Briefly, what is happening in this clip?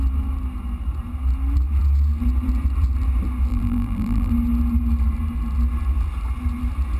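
Jeep Wrangler JK engine running at trail speed, its pitch rising and falling repeatedly with the throttle, over a heavy, steady low rumble.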